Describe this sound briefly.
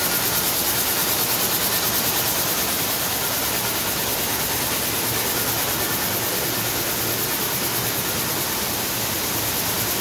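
Weaving looms running together in a weaving shed: a loud, steady, even din with no pauses or changes.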